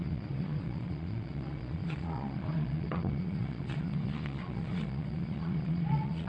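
Hands squeezing and kneading a crumbly bait mix of ground instant noodles in a plastic bowl, with a few light clicks against the bowl. Under it runs a steady low hum, with faint distant voices.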